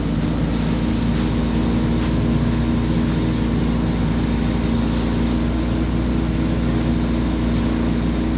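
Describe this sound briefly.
Wake boat's inboard engine running steadily under way, a constant low hum over the rush and churn of the wake water behind the boat.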